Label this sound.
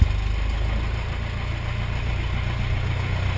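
aircraft engine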